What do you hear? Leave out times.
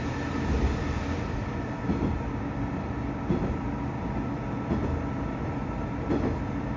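Tosa Kuroshio Railway 8000-series diesel railcar running along the line, heard from inside: a steady engine and running drone with a low hum and occasional knocks from the wheels on the rails.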